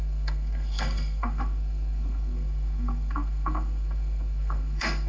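Chinon Audio Reflex PL-25 turntable's auto-return mechanism cycling at the end of a record: a string of soft mechanical clicks and taps as the tonearm lifts and swings back to its rest, then one sharp click near the end as the mechanism shuts off. A steady low hum runs underneath.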